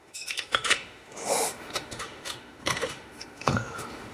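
Metal parts of a Model T starter being fitted together by hand: the end plate and armature set into the field-coil housing, with irregular clicks, clinks and short scraping rubs of metal on metal.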